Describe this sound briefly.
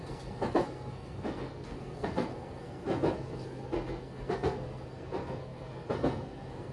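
Meitetsu 6800 series electric train running, heard from inside the passenger car.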